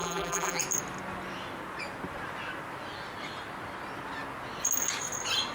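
Small bell on a cat's harness jingling faintly as the cat rolls about, in two brief bursts: about a second in and near the end.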